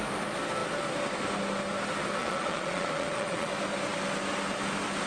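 Mazda RX-8 on a chassis dyno just after its power run, giving a loud, even rush of running noise with no revving. A faint high whine slowly falls in pitch through it.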